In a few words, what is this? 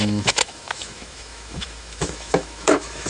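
handling noise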